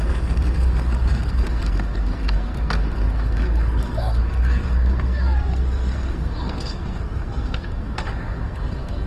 Senamiestis, Vilnius, Litouwen - Skateboarding and skates
Distant traffic, a skateboard and a small kid ‘walking’ withs skates.
Binaural recording.